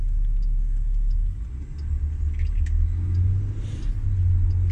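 Low rumble of a car driving, heard from inside the cabin; the rumble shifts up in pitch about one and a half seconds in.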